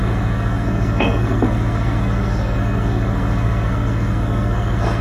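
Light clinks of stone tile knocking against stone tile as tumbled stone subway tiles are handled and set into thinset: two close together about a second in and a faint one near the end, over a steady low hum.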